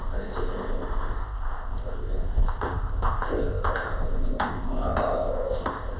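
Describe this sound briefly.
Table tennis rally.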